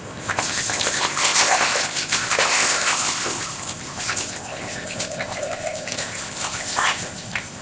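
Water splashing and trickling on a wet tiled floor, with scattered light clicks and spatters, loudest in the first half.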